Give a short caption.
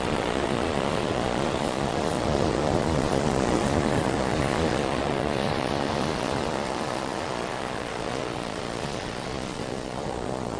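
Small surf breaking and washing up a flat sandy beach: a steady rush of water that slowly swells and eases as the waves come in.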